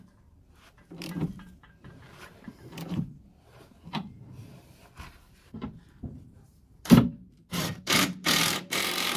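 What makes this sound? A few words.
impact wrench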